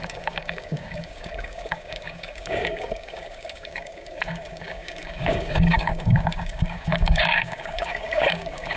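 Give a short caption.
Water sounds heard from underwater while snorkeling: muffled sloshing and bubbling, with irregular clicks and knocks and a faint steady hum underneath.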